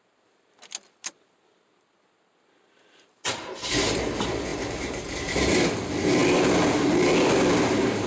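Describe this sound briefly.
Car engine started with the ignition key.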